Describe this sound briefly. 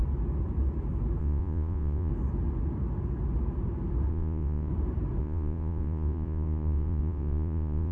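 Steady low rumble inside the cabin of a Boeing 737-800 taxiing on the ground, from its CFM56-7B turbofan engines at taxi thrust and the wheels rolling over the taxiway.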